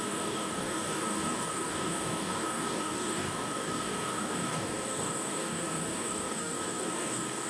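CNC lathe spindle turning a metal cylinder while the tool machines its bore: a steady mechanical whirr with a constant high whine, joined by a second, higher whine about four and a half seconds in.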